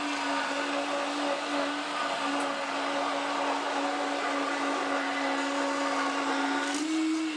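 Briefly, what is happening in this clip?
Electric blender motor running steadily as it purees a green sauce of mint, garlic and soft cheese.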